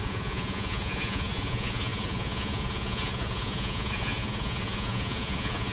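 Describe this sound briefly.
Small motor of a miniature model rice thresher running steadily as its drum spins and strips rice stalks, with a couple of single clicks.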